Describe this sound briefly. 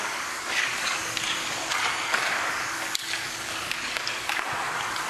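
Hockey skates scraping and rolling across the rink surface, with irregular sharp clacks of sticks against the puck and each other.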